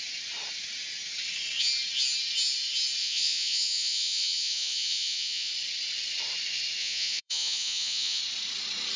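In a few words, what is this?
insects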